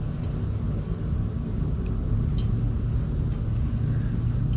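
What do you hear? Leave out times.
A steady low rumble of outdoor background noise, with a few sharp clicks from handling a spinning reel.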